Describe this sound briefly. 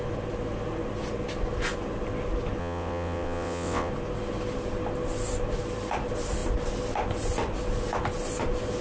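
Gloved hands working over a knobby mountain-bike tire, with irregular scrapes and clicks of glove on tread, over a steady hum.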